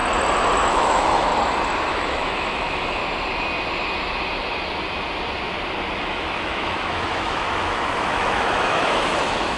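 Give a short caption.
Boeing 787-10 jet engines running as the airliner moves away along the runway: a steady rushing roar with a thin high whine.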